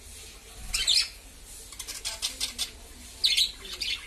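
Budgerigars chirping in short, scattered calls: one about half a second in, a quick run of several in the middle, and a couple more near the end.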